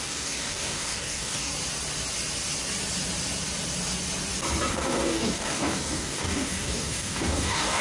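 Steady steam hiss from the C12 66 tank steam locomotive standing at the platform. Several knocks come in the second half, the sharpest near the end.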